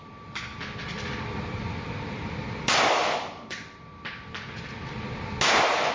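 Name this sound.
pistol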